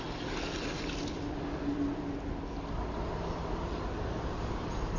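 Steady low rumble of wind buffeting the microphone, with a faint steady hum during the first three seconds.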